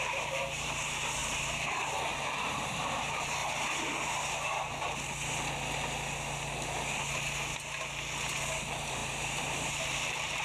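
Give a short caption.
Fire hose spraying a water stream onto a burning car: a loud, steady rush of water hitting the flames and bodywork, with a low steady hum underneath.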